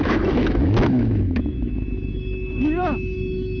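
A car and a motorcycle collide: a loud crash with scraping and sharp cracks of plastic and metal in the first second or so. A steady high tone then holds, and a man shouts once near the end.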